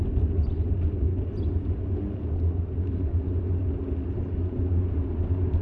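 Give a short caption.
Steady low wind buffeting and tyre rumble on the microphone of an action camera riding on a moving bicycle, with scattered small clicks and rattles.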